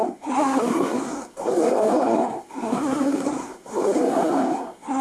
recording made while making drawing number 16 pen on paper